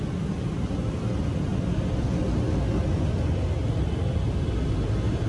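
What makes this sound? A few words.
air dryer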